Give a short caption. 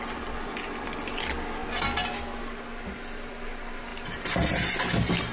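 Stainless steel plates, bowls and utensils clinking and clattering as they are handled and set down.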